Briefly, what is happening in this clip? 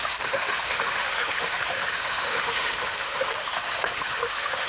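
Stream water trickling steadily, with sharp clicks and taps from pearls and mussel shells being handled.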